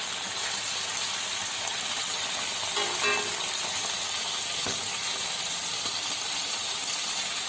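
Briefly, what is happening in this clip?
Chicken pieces with sliced onions and bay leaves frying in oil in a wok, a steady sizzle.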